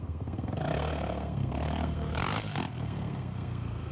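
Quad bike (ATV) engines running close by at riding speed, with two louder surges about one and two and a half seconds in.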